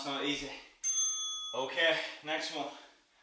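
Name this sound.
timer chime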